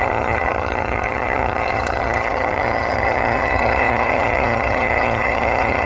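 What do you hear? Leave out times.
J/B two-stage vacuum pump running while pulling a deep vacuum.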